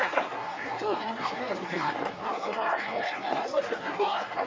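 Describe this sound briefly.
Chatter of several spectators talking at once, the voices overlapping so that no words stand out.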